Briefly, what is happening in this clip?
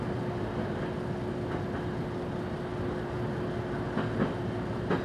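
Inside a Toyohashi Railway 780-series tram running along its street track: a steady rumble of wheels and running gear with a constant low hum. A faint whine drifts in pitch a few times, and there are scattered clicks.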